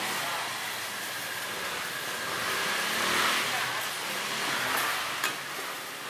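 Steady market background noise that swells up in the middle and eases off again, with a couple of short sharp clicks near the end.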